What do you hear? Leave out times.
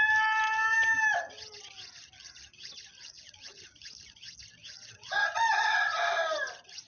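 A steel knife blade is stroked rapidly back and forth on a wet red sharpening stone, making a scraping rasp that comes in stretches.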